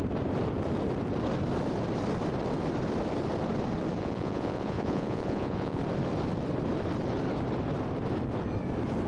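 Steady, loud wind buffeting the microphone, a dense low rumble that does not let up.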